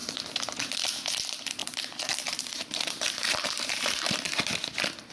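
A trading card pack's wrapper crinkling and crackling as hands tear it open. The dense run of crackles fades out about four and a half seconds in.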